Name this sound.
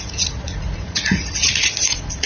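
ribbon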